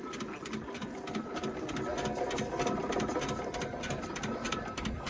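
Steam ploughing engine running, a rapid, even mechanical clatter from its engine and gearing over a low rumble.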